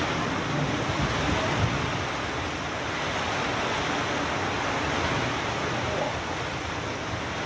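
Heavy rain pouring down in a windstorm: a steady rushing hiss of rain on the street and pavement.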